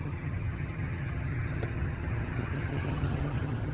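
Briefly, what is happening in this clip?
Steady city street traffic with a deep rumble.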